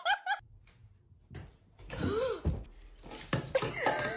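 A few knocks and clatters of a plastic bottle being pushed across a wooden floor by a small dog, with short vocal sounds between them.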